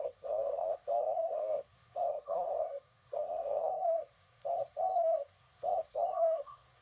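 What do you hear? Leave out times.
Spotted doves cooing loudly.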